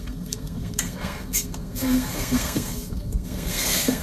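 Wood fire crackling, with scattered sharp pops and a short stretch of hiss near the end.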